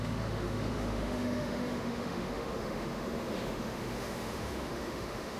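Big Dog K-9 chopper's S&S V-twin idling steadily, heard as a low, even hum; the deepest part of the hum drops away about one and a half seconds in.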